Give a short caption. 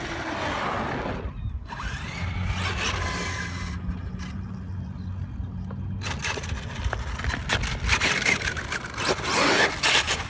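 Traxxas T-Maxx RC monster truck's electric motor and gear train whining, the pitch rising and falling as it speeds up and slows. The owner suspects the whine means the pinion is meshed too tight on the spur gear.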